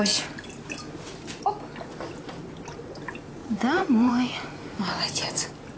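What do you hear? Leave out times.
Water dripping and splashing as a small aquarium net carrying a fish is lifted from a glass fishbowl and dipped into a home aquarium.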